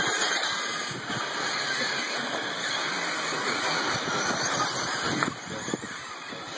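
Several radio-controlled cars racing on a dirt track, giving a steady whir of small motors and tyres on loose dirt.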